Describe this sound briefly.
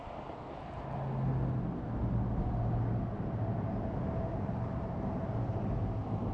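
Road traffic crossing a concrete bridge overhead, heard from underneath: a steady low rumble.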